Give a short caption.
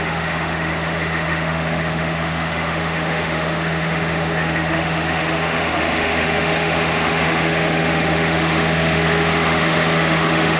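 1999 Chevrolet 2500 utility truck's 6.5-litre turbo-diesel V8 idling steadily.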